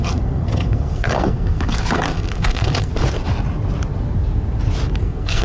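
Plastic blister packaging and a card box handled by hand: irregular crinkling and crackling with a few sharper clicks, busiest from about one to three seconds in.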